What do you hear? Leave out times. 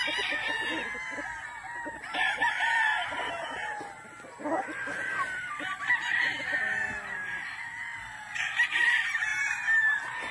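Many gamefowl roosters crowing, the crows overlapping one after another, with some clucking.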